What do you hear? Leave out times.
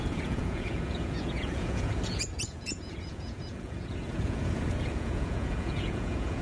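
Caged budgerigars chirping and chattering.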